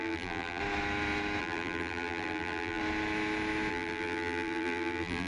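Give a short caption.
Sport bike engine at wide-open throttle on a top-speed run, heard onboard over heavy wind rush.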